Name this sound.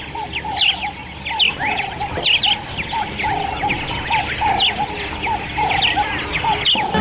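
bird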